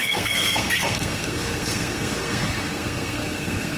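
Three short high-pitched chirps in the first second, the loudest sounds here, then a steady low hum of background machinery.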